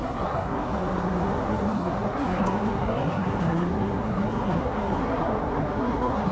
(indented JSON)
{
  "title": "Lake Shore Blvd W, Etobicoke, ON, Canada - Busy bike route passing under the gardiner",
  "date": "2020-06-07 02:42:00",
  "description": "Recorded underneath the Gardiner Expressway bridge over the Humber River, right next to a bike lane underpass. The space underneath resonates with the traffic passing overhead, large groups of cyclists are passing by, and a few small boats towards the lake\nRecorded on a zoom H2N.",
  "latitude": "43.63",
  "longitude": "-79.47",
  "altitude": "76",
  "timezone": "America/Toronto"
}